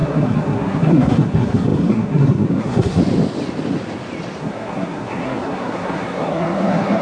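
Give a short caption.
Diesel locomotive engines of a trio of EMD yard locomotives droning steadily as the train approaches slowly from a distance.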